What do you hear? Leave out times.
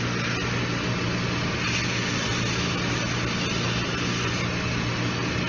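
Cobbler's shoe finishing machine running with a steady motor hum, its rough sanding band grinding down the edge of a new rubber Vibram sole close to the welt.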